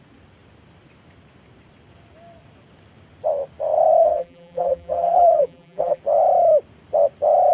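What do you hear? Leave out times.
Spotted dove cooing.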